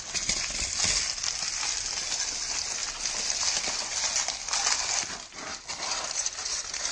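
Aluminium foil crinkling and crackling as hands press and fold it over a bed of leaves around a stick, with many small clicks.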